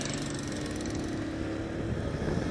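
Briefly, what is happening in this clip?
A Bajaj CT100's 100cc single-cylinder four-stroke engine runs steadily while riding.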